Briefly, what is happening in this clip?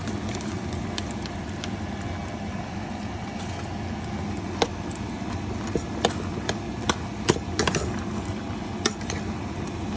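A pot of pasta boiling on a stovetop with a steady low noise.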